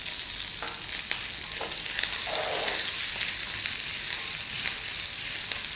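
Hot oil sizzling and crackling with quick spits as fresh curry leaves fry in a tempering of mustard seeds, cumin, green chilli and ginger in a nonstick pan. A wooden spatula stirs through it, with a few soft knocks against the pan.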